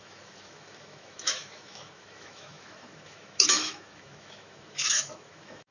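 A spoon stirring thick rajma curry in a non-stick pan, scraping the pan in three short strokes, the loudest about two-thirds of the way through.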